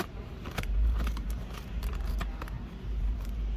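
Scissors snipping through the top of a plastic-lined coffee bag, with the bag crinkling, as a quick run of sharp clicks and rustles over a low rumble.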